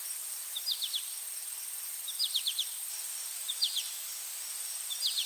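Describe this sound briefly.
Insects calling.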